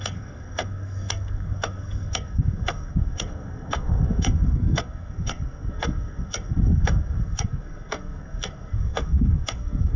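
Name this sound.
relay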